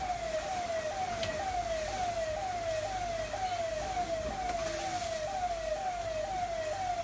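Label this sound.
siren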